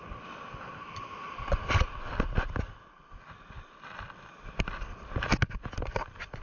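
Handling noise on a body-worn GoPro action camera: a hand and clothing rubbing and knocking against it in quick clusters about one and a half seconds in and again from about four and a half to six seconds in, over a steady outdoor hiss.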